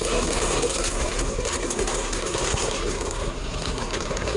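Small wheels of a rolling bag running over cracked asphalt, a steady, dense rattle.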